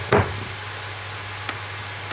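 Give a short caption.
Metal clinks and sharp taps as circlip pliers and a steel drift work a retaining circlip into its groove in the bearing housing of a Land Rover LT76 transfer box. Isolated clinks and knocks.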